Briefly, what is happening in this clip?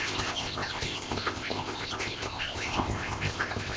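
A flock of chickens and other farm birds calling: many short, high chirps overlapping without a break, with some clucking.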